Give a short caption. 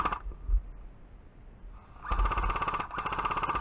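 Airsoft rifle firing on full auto.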